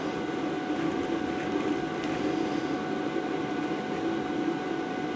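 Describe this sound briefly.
Electric blower fan keeping an inflatable bounce house inflated, running steadily with a constant whine over a loud rushing hum.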